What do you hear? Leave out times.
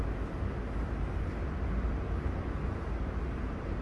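Inside a light rail car: a steady low rumble with an even wash of running noise, the sound of the car's running gear and motors on the track.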